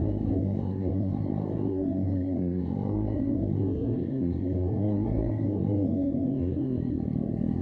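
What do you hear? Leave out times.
SSR 125 pit bike's single-cylinder four-stroke engine running under load off-road, its pitch rising and falling again and again as the throttle is opened and closed and the gears change.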